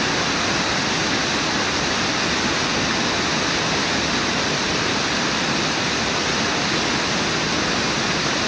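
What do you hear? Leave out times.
Steady rush of water pouring over Brooks Falls, a wide river waterfall, unbroken and even throughout.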